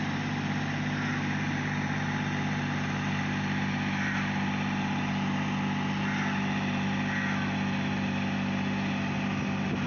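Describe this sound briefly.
John Deere 5045D tractor's 45 hp three-cylinder diesel engine running steadily under load as it drives a Shaktiman rotavator through a flooded paddy field.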